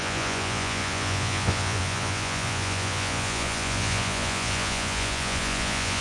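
Steady hiss of falling water on wet paving, with one brief knock about one and a half seconds in.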